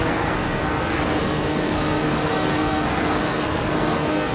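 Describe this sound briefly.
Radio-controlled airplane's motor and propeller, heard from a camera on board.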